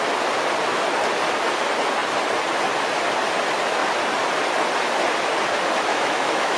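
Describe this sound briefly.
Shallow stream rushing and splashing over boulders: a steady, even rush of water.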